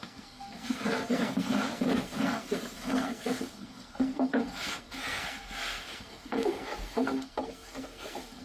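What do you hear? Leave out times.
Thin wooden rolling pin rolling flatbread dough out on a low wooden board: repeated rubbing, scraping strokes with a few sharp wooden knocks.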